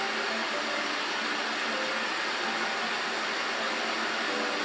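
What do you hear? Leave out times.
Two gas blowtorches running with a steady loud hiss as they heat a frying pan of melted, bubbling pink slime.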